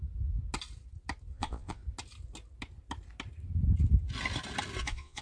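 A string of sharp, irregular clicks and knocks, with a brief scraping rustle about four seconds in, over a low rumble.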